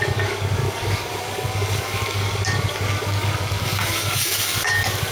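Pastry brush dabbing and spreading sugar syrup over a freshly baked semolina cake in a metal tray: faint soft wet brushing with a few light clicks, over a low steady hum.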